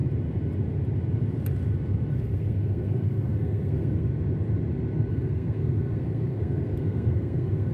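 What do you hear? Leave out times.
Cabin noise of a twin-engine jet airliner climbing after takeoff, heard from a window seat over the wing.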